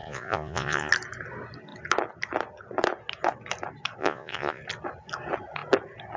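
Close-up wet crackling and clicking of cola-soaked baked clay being chewed, with quick irregular clicks several times a second.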